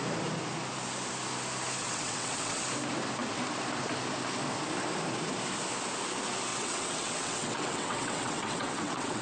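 RJE Magellan LD automatic corrugated boxmaker running: a steady mechanical hum with a high hiss that comes and goes, and a few light clicks near the end.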